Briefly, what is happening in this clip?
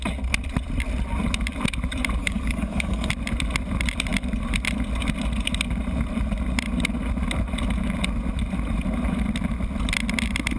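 Mountain bike ridden fast over a rough dirt trail, recorded on a GoPro: steady wind rumble on the microphone with constant rattling and knocks from the bike and camera mount over bumps.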